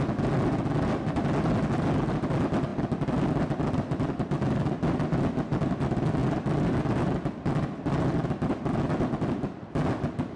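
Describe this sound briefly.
Loud, dense barrage of fireworks: rapid, overlapping bangs and crackling from aerial shells and rockets.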